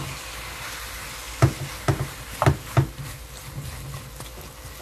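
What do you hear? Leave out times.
Onions and shiitake mushrooms sizzling steadily as they are stir-fried with pork and chili paste in a nonstick pan.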